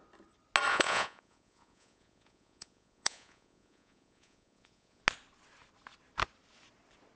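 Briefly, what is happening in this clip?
Groups of sharp metal blows striking a snap-setting tool to set brass snap fasteners in leather. Several quick strikes come in each group, some leaving a short metallic ring.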